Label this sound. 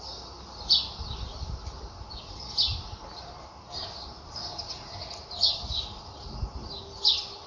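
bird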